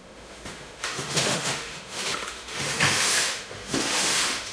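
Scissors slicing through packing tape on a cardboard box, with the cardboard scraping, in three strokes of up to a second each, about one, three and four seconds in.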